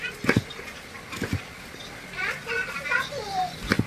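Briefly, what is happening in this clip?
Kitchen knife slicing carrots on a wooden cutting board.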